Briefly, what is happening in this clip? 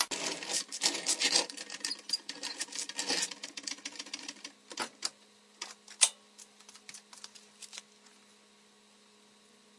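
Hand ratchet wrench clicking in long quick runs with pauses, driving up bolts on a car's front subframe and control arm, over a steady low hum.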